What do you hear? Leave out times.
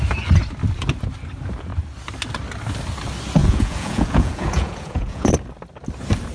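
The inside of a large cardboard box as it is jostled, carried and tipped.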